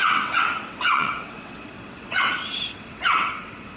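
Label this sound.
dog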